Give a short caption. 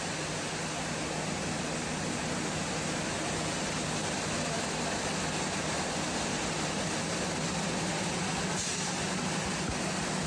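Double-deck vibro sifter screening machine running: a steady hum and even mechanical noise from its vibrating decks and motor.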